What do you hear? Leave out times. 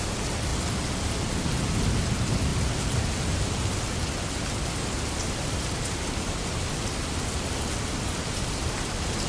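Steady rainfall.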